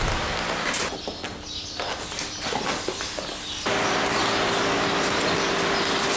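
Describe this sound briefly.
Light handling sounds, small taps and rustles of cardboard pieces and masking tape being fitted against a fiberglass fender plug, over workshop room noise.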